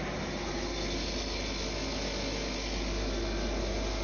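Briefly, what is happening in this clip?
Vacuum gravity grading machine for Sichuan peppercorns running: a steady mechanical hum and rumble from its fan and vibrating deck.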